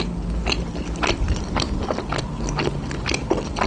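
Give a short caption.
A person chewing a bite of homemade pizza into a close microphone.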